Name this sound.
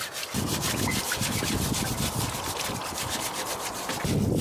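hand rubbing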